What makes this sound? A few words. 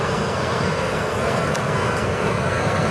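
engine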